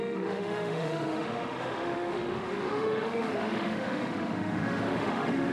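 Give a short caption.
Modlite dirt-track race cars running on the oval.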